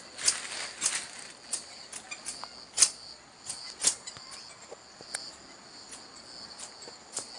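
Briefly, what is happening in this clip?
Marmosets calling.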